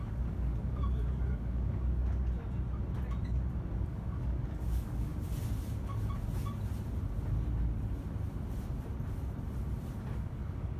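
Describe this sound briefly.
Inside a Volvo city bus under way.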